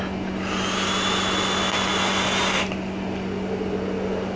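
Sub-ohm vape mod firing dual fused Clapton coils at about 80 watts: a steady hiss of the coil sizzling and air drawn through the atomizer for about two seconds, with one click partway through, then quieter as the vapour is blown out.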